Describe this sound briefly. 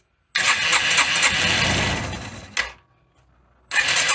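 Freshly rebuilt single-cylinder four-stroke motorcycle engine cranked on its electric starter in three bursts, with two short pauses between them: a first-start attempt after the rebuild.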